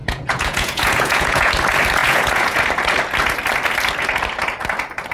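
Audience applauding: a few claps that swell within about a second into full applause, then thin out and stop just before the end.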